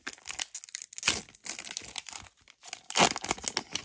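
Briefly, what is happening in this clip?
A Pokémon card booster pack's foil wrapper being torn open and crinkled by hand: a run of crackling rips.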